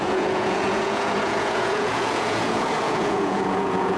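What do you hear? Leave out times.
Engines of a field of dirt-track racing pickup trucks running at speed around the oval: a steady, loud mix of engine notes that rise and fall in pitch as the trucks pass.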